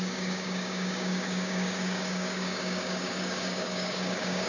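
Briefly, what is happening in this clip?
Walker MD mower's Kubota D722 three-cylinder diesel engine running steadily, with its front rotary broom brushing across wet pavement.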